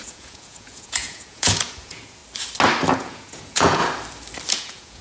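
Fuel injectors from a 1993 Suzuki DT150 outboard's fuel rail being pulled out and set down one by one on a workbench: a string of sharp knocks, about one a second.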